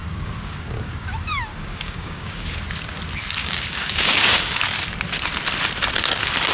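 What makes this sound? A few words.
leaves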